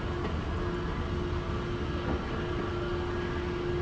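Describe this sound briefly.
Escalator running: a steady low rumble with a steady hum tone that drops out briefly a few times.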